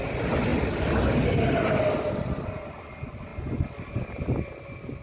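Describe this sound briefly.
Electric regional multiple-unit trains (Stadler FLIRT) running past on the track, in spliced clips.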